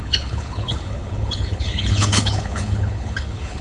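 Helmeted guinea fowl squabbling with doves: scattered short chirps and clicks, with a flurry of wing flaps a little past two seconds in, over a low steady rumble.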